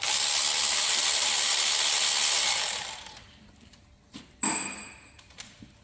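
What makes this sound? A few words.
power drill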